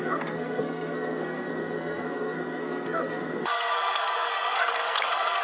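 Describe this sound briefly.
Steady background noise of a convenience store.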